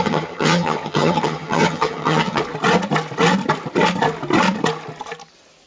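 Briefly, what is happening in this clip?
Ladakhi butter-tea churn being worked: a wooden plunger pumped up and down in a metal cylinder.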